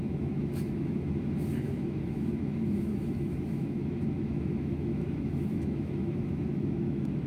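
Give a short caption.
Airliner cabin noise while taxiing: a steady low rumble from the jet engines at taxi power, with a constant low hum underneath.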